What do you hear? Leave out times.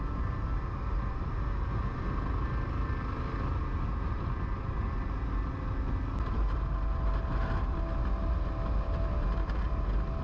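Motorcycle running at road speed, with heavy wind rush and road rumble on the bike-mounted microphone; the engine note shifts a little now and then.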